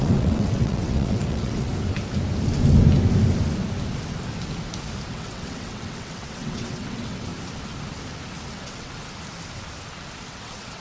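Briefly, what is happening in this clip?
Thunderstorm: heavy rain hissing steadily with scattered drop ticks.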